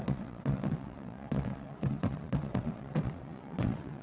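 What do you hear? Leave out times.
Aerial fireworks shells bursting in rapid succession.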